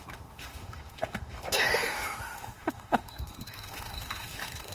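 German wirehaired pointer wading through shallow lake water, splashing as she goes. About two seconds in there is a brief wavering, high-pitched cry, followed by a couple of sharp splashes.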